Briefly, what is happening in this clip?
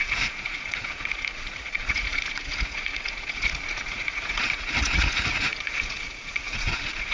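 Mountain bike rolling down a rocky dirt singletrack: continuous tyre and chassis rattle over gravel and stones, with several sharper jolts scattered through as the bike hits rocks.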